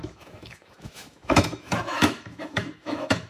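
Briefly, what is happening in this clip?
Paper towel rubbed and patted against a raw steak on a ceramic plate to dry its surface.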